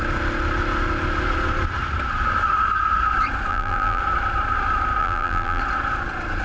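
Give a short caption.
Rental go-kart's four-stroke engine running hard through a lap, heard from on board. Its pitch rises and falls several times as the throttle opens on the straights and eases for the corners.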